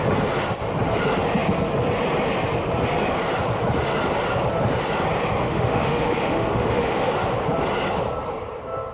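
Seibu 001 series Laview limited-express electric train passing close by at speed over a level crossing: loud rail rumble and wheel noise with clatter over the rail joints about once a second. The noise fades near the end, and the level-crossing bell rings out again as the train clears.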